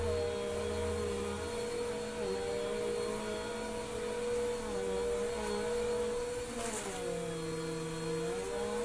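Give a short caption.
Bissell PowerForce upright vacuum cleaner running on carpet with a steady motor whine, its pitch dipping briefly a few times.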